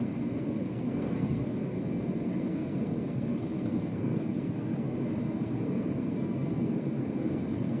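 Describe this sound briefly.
Car driving on a snow-covered road: a steady low rumble of engine and tyres.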